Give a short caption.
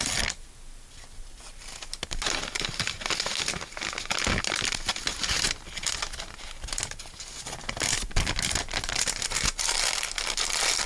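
Glassine envelopes and old paper being handled close up: steady crinkling and rustling with sharp crackles as stamps are sorted.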